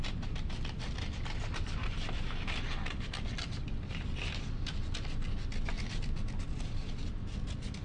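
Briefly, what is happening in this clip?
Scissors cutting out paper circles: a run of short snips with the crackle of the stiff sheet being turned and handled, over a steady low hum.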